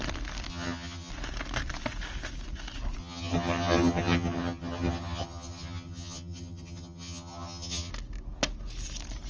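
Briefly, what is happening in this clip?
Blocks of gym chalk crunching and crumbling as fingers squeeze them into powder: a dense run of small crackles.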